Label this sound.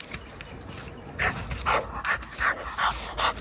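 dog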